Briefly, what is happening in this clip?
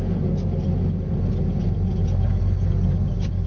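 KTR700-series diesel railcar running, its engine and running gear giving a steady, loud rumble.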